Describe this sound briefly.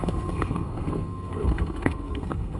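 Wind buffeting the microphone of a camera on a boat in choppy water, a steady low rumble with irregular knocks of waves slapping the hull.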